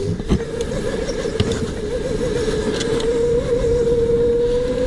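Electric go-kart's motor whining at a wavering pitch that creeps a little higher near the end, over a steady low rumble, heard from a helmet-mounted microphone. Two light knocks come about half a second and one and a half seconds in.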